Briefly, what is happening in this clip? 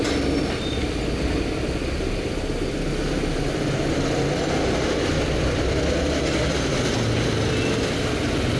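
BMW touring motorcycle's engine running at low speed in city traffic, heard from the bike itself, with a steady engine note over wind and road noise.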